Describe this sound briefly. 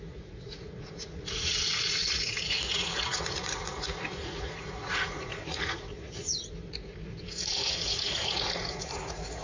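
Wet soap foam being pushed and scrubbed over a miniature carpet with a tiny cleaning tool, in short squelching strokes broken by pauses, with several sharp clicks and taps.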